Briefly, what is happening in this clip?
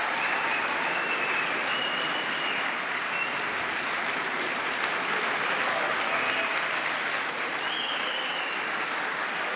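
Sustained audience applause filling a large amphitheatre, steady throughout.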